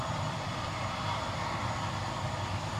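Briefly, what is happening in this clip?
Citilink ATR 72-600's Pratt & Whitney PW127 turboprop engine running steadily on the ground, its propeller turning. A continuous rumble carries a thin, high turbine whine.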